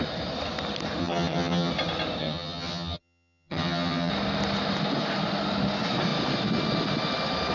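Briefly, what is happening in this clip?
Semi truck's 12.4-litre inline-six diesel engine running steadily, with a high whine over the engine noise.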